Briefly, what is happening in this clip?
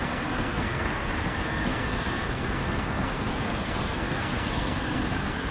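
Air Tractor crop duster's turboprop engine and propeller with heavy wind rush, heard from a wing-mounted camera as the plane comes in, lands and rolls out; a faint high whine slowly falls in pitch.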